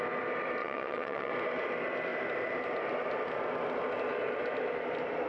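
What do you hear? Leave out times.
Lionel O gauge Union Pacific diesel locomotives running past, with a steady diesel engine sound and the rumble of wheels on the track, and a steady high whine over it.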